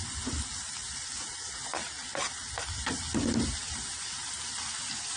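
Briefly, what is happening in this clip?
Chicken sizzling steadily in an aluminium British Army mess tin over a fuel-tablet stove.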